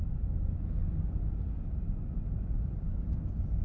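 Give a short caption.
Steady low rumble of a car in motion, heard from inside the cabin: road and engine noise with no sudden events.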